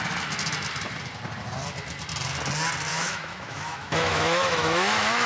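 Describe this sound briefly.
1998 Polaris XC 700 snowmobile's two-stroke twin engine revving as the sled pulls away and rides off, pitch rising and falling with the throttle.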